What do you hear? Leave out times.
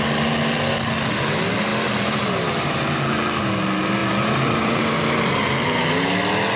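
Stock demolition derby cars' engines revving hard, their pitch rising and falling over and over as the cars push and ram against each other.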